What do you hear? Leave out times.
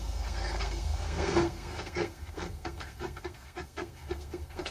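Metal tools and parts clinking, knocking and rubbing on a workbench as a homemade wooden lathe is taken apart, with scattered sharp clicks.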